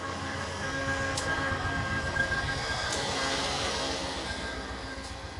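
Amtrak Genesis diesel locomotive passing close by at the tail of a short passenger train: a low engine rumble with a steady high whine over rolling wheel noise, loudest about three seconds in and then fading as it moves past. A few sharp clicks sound along the way.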